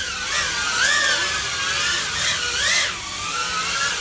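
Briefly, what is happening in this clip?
HGLRC Petrel 75 tiny-whoop FPV drone in flight: its four 0802 17,000 KV brushless motors and small props whine, the pitch rising and falling constantly with the throttle.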